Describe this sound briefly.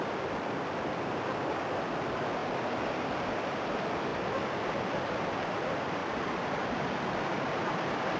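A steady, even rush of water.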